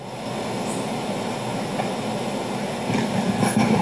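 Steady, even background noise, a low rumbling room tone with no speech in it.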